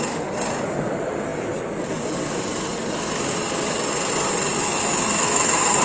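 Wood lathe turning a wooden blank while a hand-held gouge cuts it: a steady rushing, scraping hiss of shavings coming off, growing louder toward the end.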